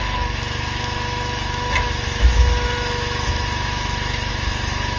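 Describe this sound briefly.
Honda GX690 V-twin engine running steadily on a homemade hydraulic log splitter, with a whine that comes and goes as the splitter works. Several sharp cracks and knocks of logs splitting and pieces dropping.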